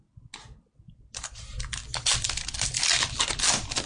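Foil wrapper of a Panini Prizm retail basketball card pack being torn open and crinkled by hand. The crackly tearing starts about a second in and runs on in quick, uneven bursts.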